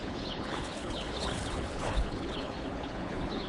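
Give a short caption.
Outdoor garden ambience: faint bird chirps over a steady background hiss.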